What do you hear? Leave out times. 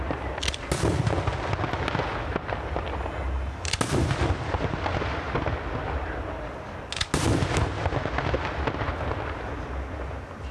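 Aerial fireworks shells bursting overhead one after another, each sharp bang trailing off over a continuous loud rumble.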